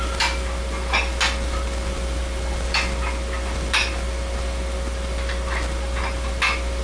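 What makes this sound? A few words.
dumbbell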